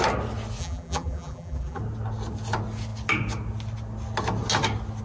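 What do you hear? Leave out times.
A handful of faint clicks and light taps of a wrench and metal fittings being handled as the fuel injector lines are fitted on a diesel tractor engine, over a steady low hum.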